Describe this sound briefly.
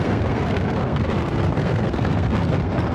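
Passenger train running at speed, heard from an open door with heavy wind buffeting the microphone.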